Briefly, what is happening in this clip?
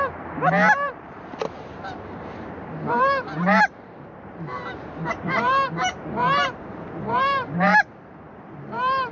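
Canada geese honking.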